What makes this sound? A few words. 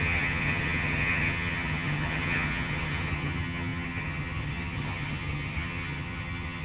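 ATV engine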